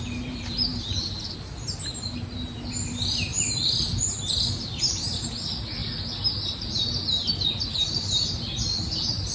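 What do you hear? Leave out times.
Forest birds singing: faint, rapid series of high chirps and short trills that come in bursts, one after another, over a low background hiss.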